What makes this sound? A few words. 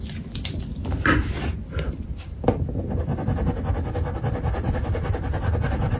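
pencil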